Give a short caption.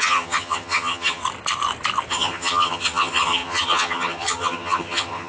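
Close-up chewing and biting of fried duck coated in soy sauce and chili: a dense run of crisp crunches and mouth clicks.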